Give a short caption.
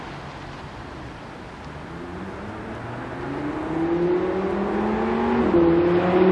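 A car accelerating on a nearby road.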